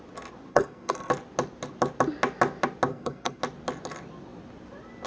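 Fingers tapping quickly on a hard surface, about five light taps a second for nearly four seconds, with a slight hollow ring to each tap. One more tap comes near the end.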